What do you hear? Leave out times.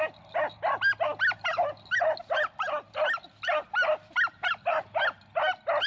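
Beagles giving chop mouth on a rabbit track.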